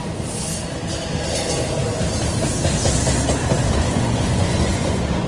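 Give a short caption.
Double-stack intermodal container train rolling past: steel wheels rumbling and clacking over the rails, with a faint wheel squeal.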